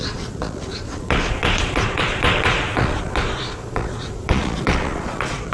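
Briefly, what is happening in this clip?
Chalk writing on a chalkboard: a faint, irregular run of short taps and scratches as letters are written.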